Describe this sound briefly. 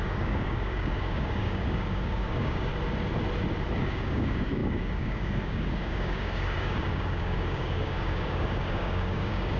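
Triumph Tiger 1200 three-cylinder motorcycle riding at town speed, its engine running steadily under a low wind rumble on the microphone.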